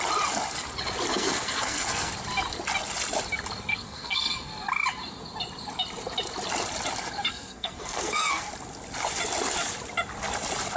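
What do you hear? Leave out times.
Rubber boots wading and splashing through a flooded rice paddy, step after step, with short bird calls repeated over the splashing.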